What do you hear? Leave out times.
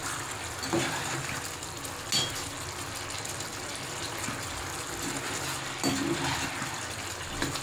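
Cabbage Manchurian balls simmering in their sauce in a frying pan, a steady cooking noise.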